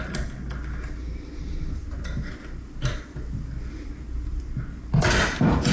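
Small metal clicks and rattles as a brass clevis strap is worked onto the lift rod of a sink's pop-up drain, with a louder clank of metal a little after four and a half seconds in.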